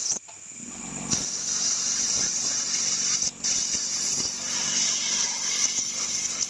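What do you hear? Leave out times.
Compressed-air blow gun hissing in long blasts with several short breaks, blowing blistered paint off a metal licence plate.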